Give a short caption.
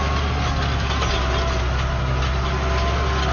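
Tractor engine running steadily under load, heard from inside the cab while it pulls a seed drill across the field: a constant low drone with faint steady whining tones above it.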